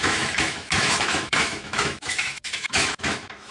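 Plastic baby-bottle tops and lids clattering as they are set one after another into a metal wire basket: a run of irregular knocks and rattles.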